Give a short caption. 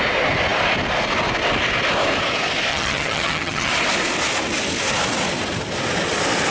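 Boeing 787-8 Dreamliner's GEnx-1B turbofans on final approach.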